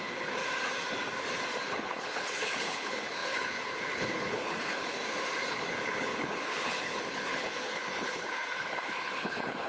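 Loaded grain hopper wagons of a freight train rolling past at speed: a steady rush of steel wheels on rail, with a few faint steady high tones running through it.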